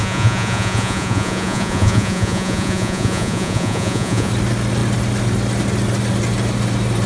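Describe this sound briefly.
Laverda 3600 combine harvester running while it works the field, its engine and machinery, including the fitted straw chopper, making a loud, steady drone.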